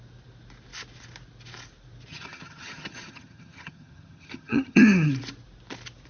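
Trading cards being slid and flipped through by hand, with faint card rustles and soft clicks. About four and a half seconds in, a brief falling hum from a man's voice is the loudest sound.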